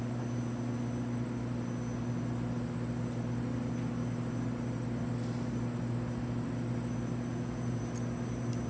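Steady low hum with a faint high-pitched whine above it, and a couple of faint ticks near the end.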